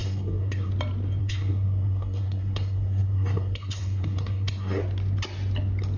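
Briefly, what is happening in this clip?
Wooden chopsticks clicking and tapping irregularly against a bowl and a plastic cup while picking apart a braised fish head, with soft eating sounds, over a steady low hum.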